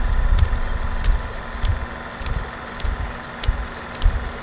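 Super 8 film projector running: faint, irregular clicking and crackle over a low, steady hum.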